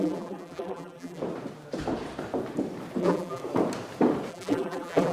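Footsteps of hard-soled shoes on a hard floor, a brisk walking pace of about two steps a second.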